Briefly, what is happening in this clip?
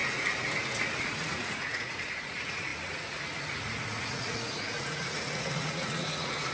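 O-gauge model trains running on three-rail metal track: a steady rolling rattle of wheels and electric motors, with a low electric hum that comes and goes.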